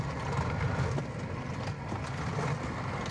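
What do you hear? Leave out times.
Motorized ice crusher running steadily and grinding chunks of block ice, with continual crunching and cracking as crushed ice pours out.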